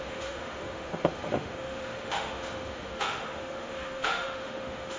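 Metal tractor axle parts being handled: two sharp metal knocks about a second in as the bearing cover plate is set down, then short rasping sounds about once a second while a ball bearing is picked up and handled, over a steady hum.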